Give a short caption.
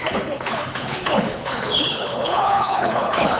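Table tennis rally: a ball clicking off rubber-faced paddles and the table in a run of sharp, irregularly spaced clicks during forehand drive practice. Indistinct voices carry on underneath in the hall.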